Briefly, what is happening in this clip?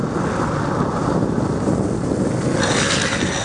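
Steady wind noise buffeting a Contour Roam action camera's microphone while longboarding, over a dense low rumble.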